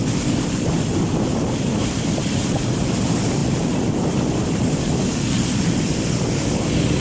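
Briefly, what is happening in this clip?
Unseen towing vehicle running steadily, most likely a snowmobile, as plastic sleds slide over the snow behind it, with wind buffeting the microphone and a hiss from the snow.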